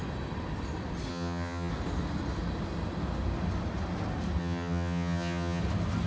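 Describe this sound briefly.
Freight cars rolling past on steel rails.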